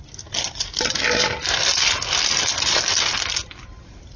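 Gravel stones being tipped out and scattered onto a path: a clatter of small stones knocking together that starts about half a second in and stops after about three seconds.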